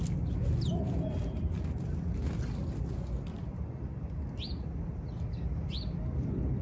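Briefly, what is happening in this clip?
Outdoor ambience: a steady low rumble with a few short, high chirps from small birds scattered through it.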